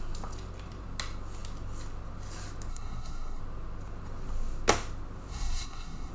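Trading cards being handled: light rustling and sliding, with two sharp clicks, the second one louder.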